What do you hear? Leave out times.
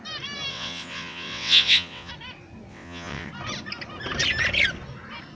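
Caged budgerigars chirping and chattering in short, repeated high calls.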